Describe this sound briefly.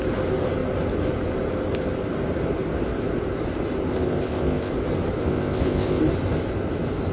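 Inside a #7 subway car while the train runs: a steady rumble with a faint, even hum.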